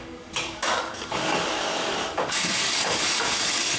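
Automated assembly and leak-test machine working: a few sharp mechanical knocks, then a hiss of compressed air that builds about one and a half seconds in, turns loud for about a second and a half, and cuts off shortly before the end.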